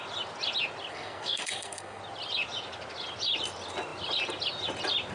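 Wooden fuel sticks clacking against each other and the stove as they are set into a rocket stove's fuel shelf, with a few sharp clicks, the loudest under two seconds in. Small birds chirp throughout in the background.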